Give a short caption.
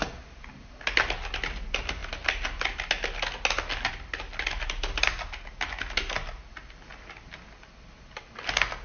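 Typing on a computer keyboard.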